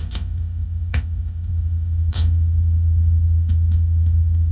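LEGO plastic plates clicking as they are handled and pressed together: a few light clicks near the start and one sharper snap about halfway through, over a faint steady low hum.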